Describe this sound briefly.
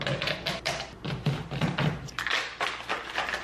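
Kitchen handling sounds from making a protein shake: sharp knocks and clicks of plastic blender cups, lids and scoops, and loud noisy stretches of pouring.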